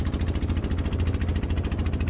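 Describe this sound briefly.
Ferry engine running steadily at close range just after being started, with a rapid, even knocking beat.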